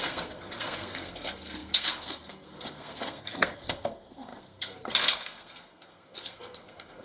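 Steel bar cell gate clanking and rattling as it is swung open and shut, with a scuffle of feet and bodies as a man is shoved inside. It is a string of sharp metallic knocks, the loudest a little past halfway.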